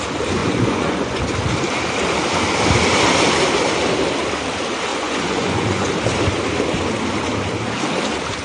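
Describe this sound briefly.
Sea waves washing against shore rocks, with wind buffeting the microphone in gusts.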